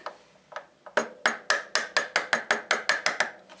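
Light metal-on-metal hammer taps, a few scattered at first and then a quick run of about a dozen at four to five a second, drifting a Triumph Bonneville's rear foot-peg fitting out of its mount.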